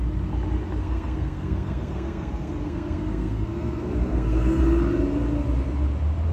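Low, steady engine rumble with wavering tones above it, swelling about four and a half seconds in.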